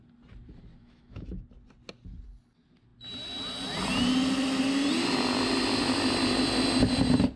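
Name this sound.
cordless drill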